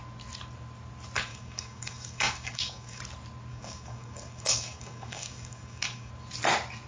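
Homemade glue slime being squeezed and stretched by hand, giving a scattered series of short wet clicks and pops, the loudest a little before the end.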